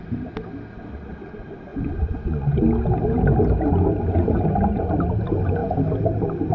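Underwater bubbling and low rumble of a scuba diver's exhaled air rising, getting louder about one and a half seconds in.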